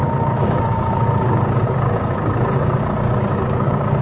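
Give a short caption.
John Deere tractor's diesel engine running steadily, heard from the cab.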